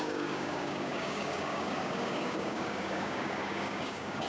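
Hiroshima Electric Railway 3800-series articulated tram running past close by on street track, with a few sharp clicks about four seconds in.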